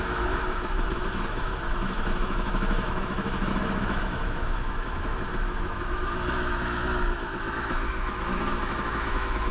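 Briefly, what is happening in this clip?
Honda CR250R single-cylinder two-stroke dirt bike engine running under way, its revs rising and falling with the throttle, with a low rumble underneath and a few sharp knocks.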